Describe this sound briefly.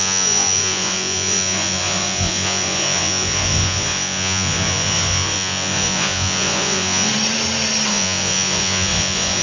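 Small quadcopter drone in flight: its electric motors and propellers give a steady buzzing whine.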